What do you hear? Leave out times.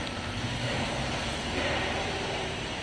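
Construction-site noise: a steady din of machinery with a few scattered clanks and distant voices.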